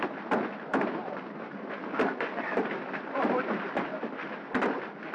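A fistfight in a crowd: a string of sharp punch impacts, about eight in all and irregularly spaced, over the shouting and scuffling of many men.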